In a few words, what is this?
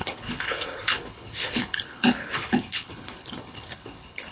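eating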